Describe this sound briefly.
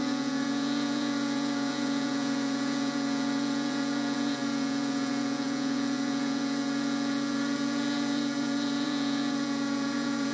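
Multirotor drone's electric motors and propellers buzzing.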